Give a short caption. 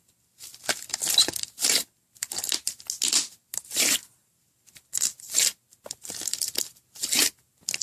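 A large mass of slime being stretched and squished by hand, making sticky crackles and pops in quick clusters.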